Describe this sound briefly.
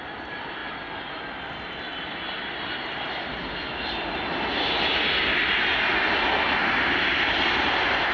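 Boeing 767-300ER freighter's jet engines during landing, with a faint whine as it touches down.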